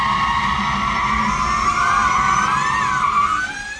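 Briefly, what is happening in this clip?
Ford Mustang Mach-E 1400 prototype drifting: its electric drive whines, the pitch sliding up and down with the throttle, over rough tyre noise.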